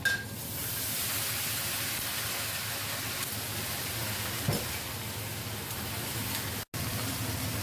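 Shredded cabbage stir-frying in hot oil in a stainless steel wok: a steady sizzle sets in about half a second in, after a few sharp clinks of metal against the wok as the cabbage goes in. A single spatula knock on the wok comes about halfway through.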